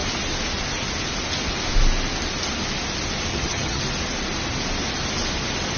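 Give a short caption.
Heavy rain pouring steadily in a storm.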